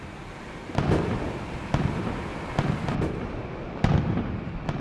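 Aerial firework shells bursting, a sharp bang about every second, each trailing off in a low rumble; the loudest bang comes about three and a half seconds in.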